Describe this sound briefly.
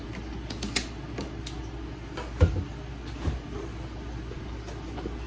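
Scattered light clicks and knocks of kitchen handling.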